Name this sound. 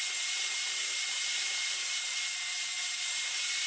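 table saw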